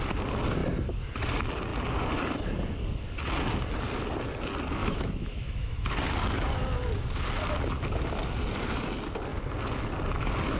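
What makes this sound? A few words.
wind noise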